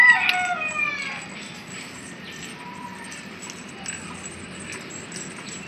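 Rooster crowing, the drawn-out end of its crow falling in pitch and fading out about one and a half seconds in.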